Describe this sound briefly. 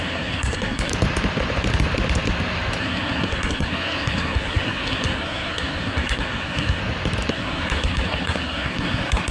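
Typing on a computer keyboard: irregular key clicks in short runs and pauses, as a message is typed.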